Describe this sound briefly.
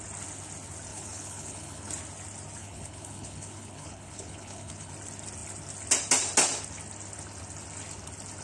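Chicken curry simmering in a steel kadai on a gas stove, a steady bubbling hiss.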